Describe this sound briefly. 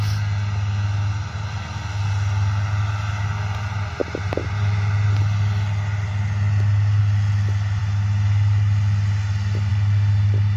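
Krone Big M 450 self-propelled mower's diesel engine running steadily under load as it mows grass, a constant low drone with a fainter whine above it.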